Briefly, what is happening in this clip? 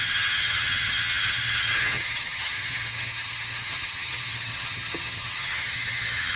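Cartridge tattoo machine with a 5RL needle running at 7.5 volts, a steady buzz while whip shading.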